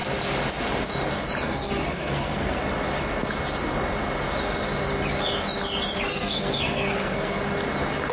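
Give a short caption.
Small songbirds singing, short repeated high chirps and quick falling notes, over a faint steady low hum.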